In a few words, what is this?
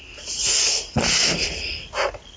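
marker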